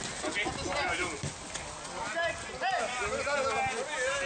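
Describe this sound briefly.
Footballers shouting and calling to each other across the pitch, with a few sharp thuds of the ball being kicked.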